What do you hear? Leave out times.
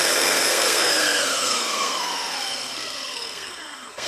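Makita 9403 4x24-inch belt sander switched on and off several times: its motor and belt whine rising in pitch as it spins up, running steady, and falling away as it coasts down.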